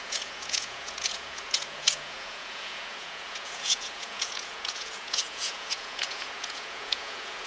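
Scissors snipping through yarn wound on a plastic pompom maker, cutting the loops open round its groove: a run of short, irregular snips with a brief pause about midway.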